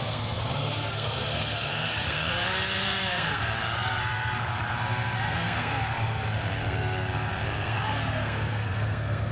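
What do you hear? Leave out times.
Engines running: a steady low engine drone.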